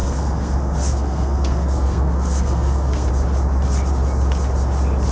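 Footsteps at a walking pace, about two a second, faint and scratchy, over a steady low rumble.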